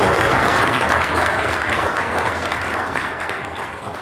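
Audience applauding, a dense clatter of many hands that fades away gradually toward the end.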